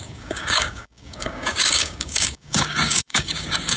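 A blade carving and shaving wood off a throwing club: a run of short, faint scraping strokes with brief pauses between them.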